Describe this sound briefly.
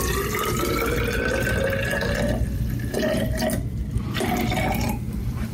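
Water poured into a tall plastic graduated cylinder.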